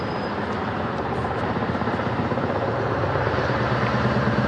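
Scania truck's diesel engine running at a steady pitch, growing steadily louder as the truck comes closer.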